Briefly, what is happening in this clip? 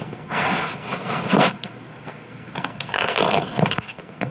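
Intermittent rustling and scuffing of fabric as a cat squirms and rolls on its back on bedding.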